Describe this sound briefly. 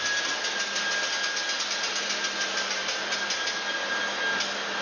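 Steady motor whir with a high whine that slowly falls in pitch and a low hum beneath it, while a steel beam is raised on a Roust-A-Bout material lift.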